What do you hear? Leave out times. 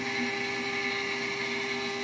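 Langmuir Systems MR-1 gantry mill's spindle at 8,000 RPM.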